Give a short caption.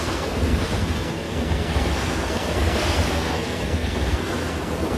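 A train running across the viaduct.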